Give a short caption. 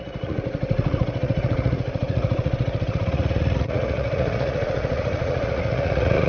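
Motorcycle engine running as the bike rides slowly over a rough dirt road.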